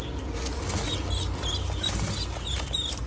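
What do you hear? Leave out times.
Pigeon squab giving short, high squeaks while its parent feeds it beak-to-beak, over a steady low rumble.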